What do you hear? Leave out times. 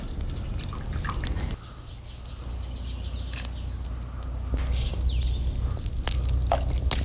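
Aluminium cooking pots and a metal ladle clinking and knocking.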